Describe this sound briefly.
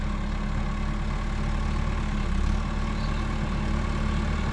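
Compact farm tractor's engine running steadily while it drags an implement through the soft soil of a fishpond bed: a continuous low hum.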